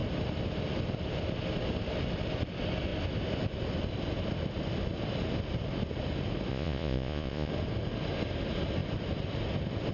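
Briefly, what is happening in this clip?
Honda VFR800 motorcycle riding steadily at road speed: a constant rush of wind on the microphone and tyre-on-asphalt noise, with the bike's V4 engine running underneath.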